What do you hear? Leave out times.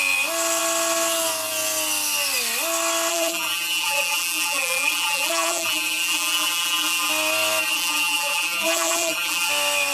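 Electric motor of a combination jointer-and-circular-saw woodworking machine running with a steady whine.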